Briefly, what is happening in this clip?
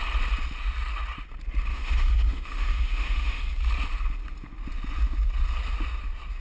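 Skis scraping and hissing over icy, hard-packed snow, rising and falling in waves with the turns, with wind buffeting the action camera's microphone as a low rumble.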